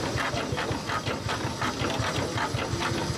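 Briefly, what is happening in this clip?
1920 Advance Rumely steam traction engine running with a fast, even beat and steam hiss.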